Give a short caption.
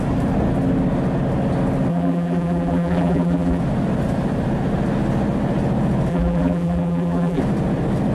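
Mercedes-Benz Citaro city bus with a Daimler OM906hLA six-cylinder diesel and ZF six-speed automatic, heard from inside the cabin while driving: a steady engine and drivetrain drone mixed with road noise.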